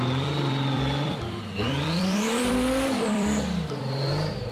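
Off-road 4x4's engine running steadily, then revving up about two seconds in and dropping back, with a high whine rising and falling along with it.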